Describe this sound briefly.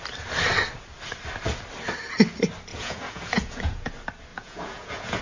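Rustling and scraping of a fluffy pet scrambling across sofa cushions.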